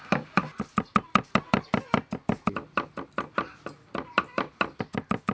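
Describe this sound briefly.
Cleaver mincing garlic on a thick round wooden chopping board.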